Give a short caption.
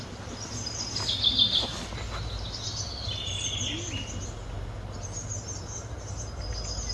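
Birds chirping in short repeated calls over a steady low background rumble.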